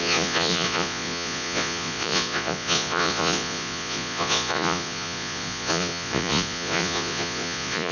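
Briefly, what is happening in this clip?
Irregular metallic clicks and knocks of a hard drive sled in a Mac Pro's drive bay being rocked back and forth and levered with a screwdriver shaft to work it loose.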